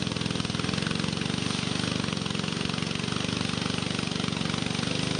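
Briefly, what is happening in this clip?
Small Honda engine on a pressure washer starting and running with the pump spraying water.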